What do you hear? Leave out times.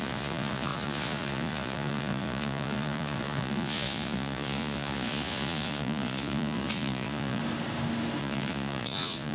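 Steady roar of a commercial gas wok burner and kitchen extractor running, with a constant low hum.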